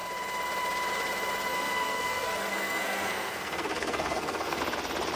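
Helicopter running: a steady mechanical rush with a steady high tone over it, and a fast, even pulsing beat in the second half.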